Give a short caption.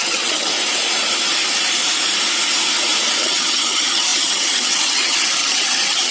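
Loud, steady rushing hiss of a high-pressure water jet thrown from the nozzle of a Forede PSKDY remote-controlled tracked fire water monitor, with its spray filling the air.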